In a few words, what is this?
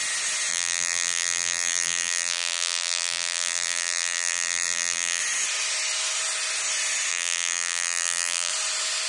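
angle grinder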